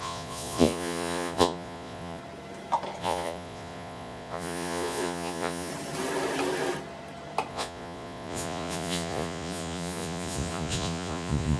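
Tap water running into a stainless steel sink in two short spells, with clicks and knocks of a spatula against a nonstick frying pan, over a steady hum.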